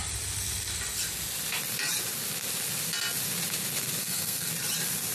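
Cold cooked rice frying in butter on a hot steel Blackstone griddle: a steady sizzle. A metal spatula chops and scrapes the rice against the griddle top, giving a few sharp clacks about one and a half, three, and four and a half seconds in.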